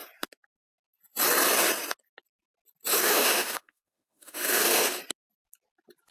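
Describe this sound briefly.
Kinetic sand being cut.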